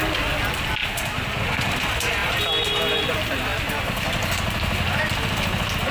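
Open garbage fire burning, a steady low rumble with scattered sharp crackles, one louder snap about half a second in.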